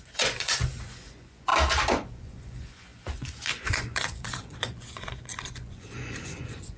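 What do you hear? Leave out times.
Clusters of light clicks and taps as die-cutting plates, a thin metal die and cut cardstock are handled and set down on a craft mat, with a brief rustle of paper and low-tack tape being pulled away from the die-cut piece.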